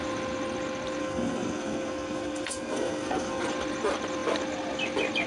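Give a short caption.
Steel hook brackets and hand tools knocked and set down on a wooden block.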